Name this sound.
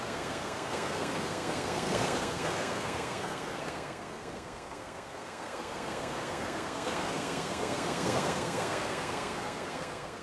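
water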